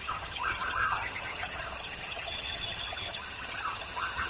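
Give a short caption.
Rainforest field recording: a brook trickling steadily, with a high-pitched chorus of birds calling in the background.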